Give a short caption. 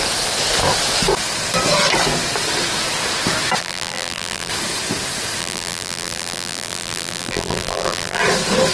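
Sliced onions sizzling steadily as they deep-fry in oil in a large metal pot. A slotted metal skimmer scrapes and clinks against the pot in a few short bursts as the onions are stirred and lifted out, fried brown and crisp.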